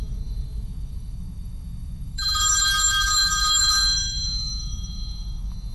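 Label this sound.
telephone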